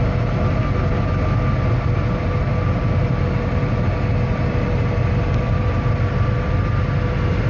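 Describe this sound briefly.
Ford Bronco engine idling steadily with the hood open, a steady whine mixed in with the running. The owner suspects a vacuum leak.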